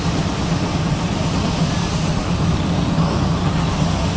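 Steam locomotive with a train of coaches starting to move off, a steady low hum under continuous hiss.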